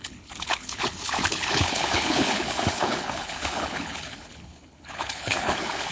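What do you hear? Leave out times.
A dog splashing and paddling through pond water after a thrown stick.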